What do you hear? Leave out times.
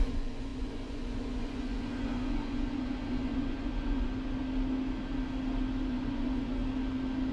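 Inside a JR Shikoku 8600 series electric train: a steady electrical hum over a low rumble.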